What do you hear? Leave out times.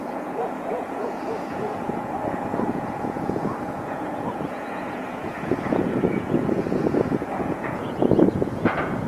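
Harsh bird calls, repeated many times, over outdoor background noise.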